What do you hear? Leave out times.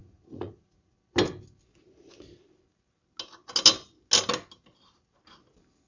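A lawn mower blade bolt being tightened: scattered small metallic clicks and knocks.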